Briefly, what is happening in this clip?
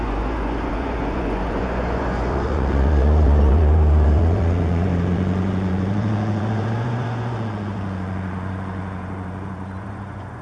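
Motor vehicles on a nearby road.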